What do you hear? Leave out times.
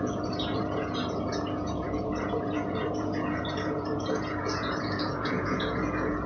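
Aquarium filter running, with a steady hum and water trickling and dripping into the tank.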